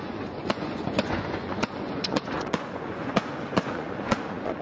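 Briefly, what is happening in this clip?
Aerial firework shells bursting in a rapid, unbroken barrage.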